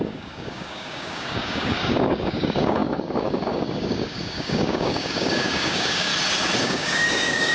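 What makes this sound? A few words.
jet airliner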